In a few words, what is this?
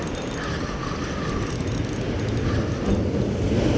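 surf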